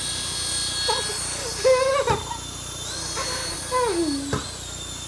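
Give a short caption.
Rotor and tiny electric motor of a hand-launched LED flying-ball toy helicopter whirring as it flies, its high whine rising and falling several times as the motor speed changes.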